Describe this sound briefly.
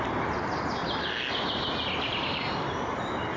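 Bird calls.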